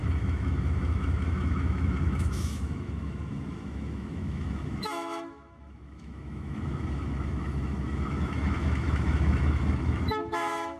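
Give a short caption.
GE U20C diesel-electric locomotive's 12-cylinder engine running loud and steady as the locomotive moves past at slow speed.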